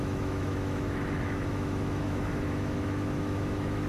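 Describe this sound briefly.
Royal Enfield 650 parallel-twin motorcycle engine running at a steady highway cruise.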